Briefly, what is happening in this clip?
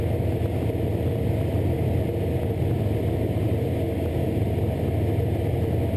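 Light aircraft's piston engine and propeller running steadily in level flight, an even, unchanging pitch with air rushing past the airframe.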